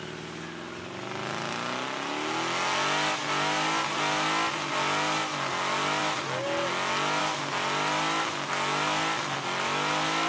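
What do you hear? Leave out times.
Pontiac GTO's V8 running steadily.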